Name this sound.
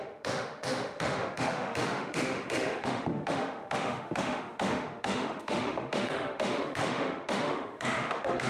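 hammer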